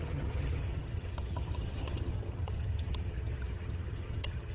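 Steady rain on a wet road, with scattered sharp ticks of drops, over a low steady rumble.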